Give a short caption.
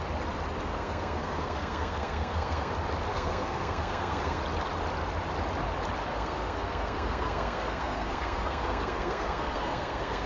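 Shallow river flowing over rocks and rapids: a steady rush of running water.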